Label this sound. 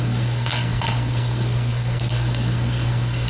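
computer mouse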